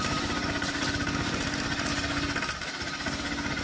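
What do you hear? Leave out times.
Two-wheel walking tractor's single-cylinder diesel engine running steadily under load as it drags its tiller through a flooded rice paddy, with a fast, even chugging.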